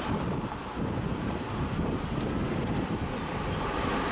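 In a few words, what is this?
freight train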